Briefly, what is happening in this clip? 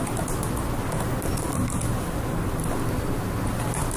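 Computer keyboard being typed on: irregular runs of key clicks with short pauses between them, fairly quiet.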